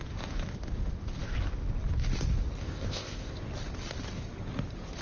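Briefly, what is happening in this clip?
Wind buffeting the microphone, with irregular crackles and snaps of brush and footsteps as a hunter walks through cover.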